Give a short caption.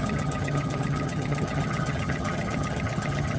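XY-GU-20A box-drawing facial tissue folding machine running at speed: a loud, steady, rapid mechanical clatter of its folding rolls and drive.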